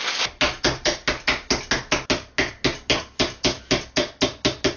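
Rapid, steady knocking, about four blows a second, as a screwdriver handle taps a plastic end cap into place on the joint of a monitor arm.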